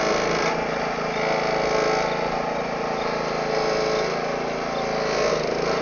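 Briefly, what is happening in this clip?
Engine of a bitumen spraying truck running steadily while the road base gets its prime coat.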